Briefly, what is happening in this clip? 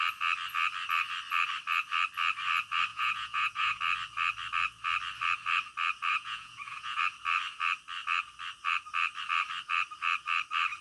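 A chorus of many frogs croaking without pause, a dense, rapid pulsing that goes on steadily.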